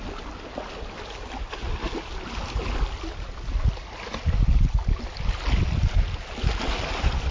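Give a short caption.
Sea water sloshing and splashing against breakwater rocks.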